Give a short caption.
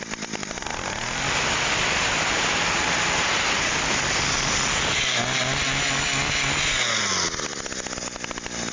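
Kioritz Green two-stroke brush cutter engine, just pull-started, idling.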